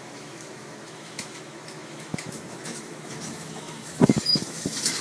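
Elevator car running with a low steady hum, then a sharp clunk about four seconds in as it arrives, followed by the doors sliding open with a hissing rattle near the end.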